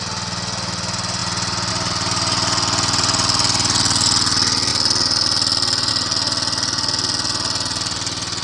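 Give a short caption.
Mini tiller's 5.5 hp single-cylinder four-stroke petrol engine running steadily as its tines work the soil.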